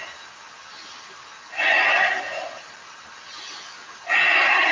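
A man's heavy breaths, three of them about two and a half seconds apart, each lasting about a second: deep breathing under exertion while holding a balance pose.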